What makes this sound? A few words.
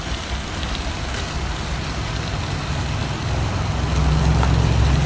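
motorcycle engine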